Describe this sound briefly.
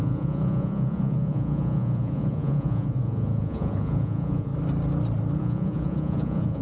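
Motor vehicle engine running continuously under changing throttle, its pitch stepping up and down.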